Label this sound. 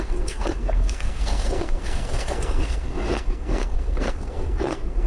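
ice chewing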